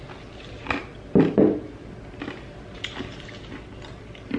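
Crushed ice being sipped from a cup and crunched: a handful of separate sharp crunches and clinks, the loudest about a second in.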